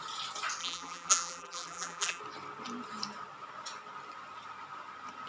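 A few light, sharp clicks and taps as hands handle crisp pani puri shells at a bowl, the sharpest about one and a half seconds in, over a faint steady background tone.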